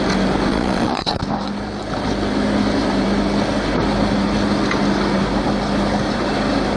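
Johnson 90 hp V4 two-stroke outboard motor running steadily at cruising speed, with a steady hum over the rush of water and wind. A single sharp knock about a second in.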